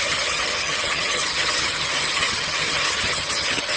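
Vegetables and fresh methi leaves sizzling in hot oil in an aluminium pressure cooker, a steady hiss, with a single light click at the start.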